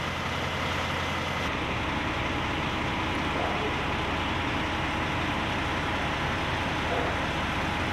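Heavy diesel truck engines running steadily as a crane-and-rigging tractor-trailer passes close by.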